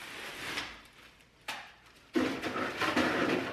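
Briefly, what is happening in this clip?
Plastic bags rustling and ice and frozen items clattering as a freezer's contents are dumped into a trash bin, in several noisy bursts.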